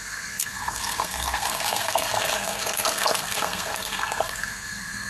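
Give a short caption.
A sharp click.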